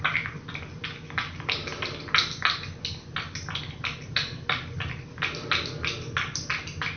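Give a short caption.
A cat lapping and licking up wet food thinned with water into a slushy paste.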